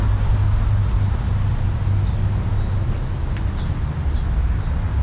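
Outdoor ambience: a steady low rumble with a few short, faint bird chirps scattered through it.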